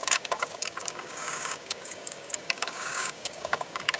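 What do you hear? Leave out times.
Workbench handling sounds as pine tongue-and-groove back boards are fitted and screws are laid out: many small clicks, scrapes and rustles.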